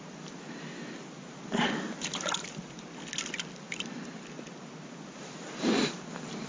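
Water sloshing and dripping at an ice-fishing hole, with scattered small clicks and crackles of handling. There are two louder short sounds, one about two seconds in and one near the end.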